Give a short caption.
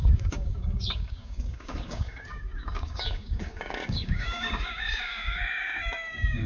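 Digging in dry, stony earth with a long-handled tool: repeated scrapes and knocks.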